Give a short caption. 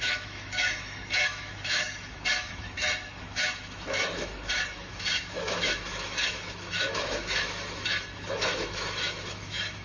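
Quadra-seal bag packing machine for nuts running, with a steady hum under repeated metallic clinking.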